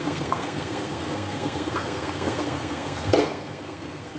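Chicken sizzling steadily as it fries in an electric skillet, with two sharp knocks near the end, the second louder.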